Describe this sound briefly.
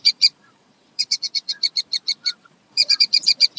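Falcon calling.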